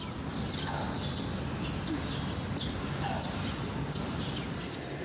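Small birds chirping, many short high notes repeating irregularly, over a steady low background rumble of outdoor ambience.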